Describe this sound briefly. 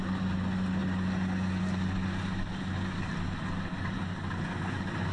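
Kubota DC-70 Plus combine harvester running steadily while cutting and threshing rice: a low, even diesel engine hum under a dense mechanical clatter.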